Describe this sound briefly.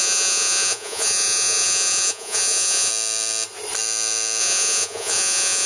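Piezo jetting valve of an automatic dispenser buzzing steadily while jetting liquid underfill under BGA and LGA chip packages.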